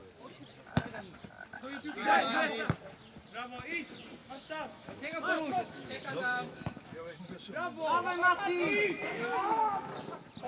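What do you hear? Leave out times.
Players calling and shouting to each other across an outdoor football pitch, with several sharp thuds of a football being kicked.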